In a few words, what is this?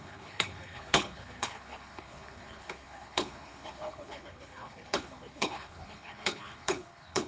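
clicks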